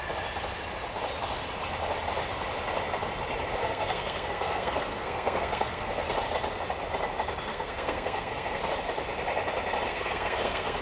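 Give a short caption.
Container freight wagons rolling past with the clickety-clack of their wheels over the rail joints.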